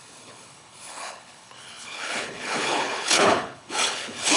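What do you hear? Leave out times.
Wood River No. 7 jointer plane taking repeated strokes along the edge of a wooden board, each pass a short scraping hiss of the blade cutting a shaving.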